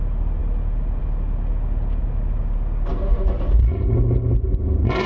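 BMW E39 M5's 4.9-litre V8 with a Dinan exhaust idling with a steady low burble, heard close to the exhaust tips. About five seconds in it is revved once, the pitch rising quickly and falling back.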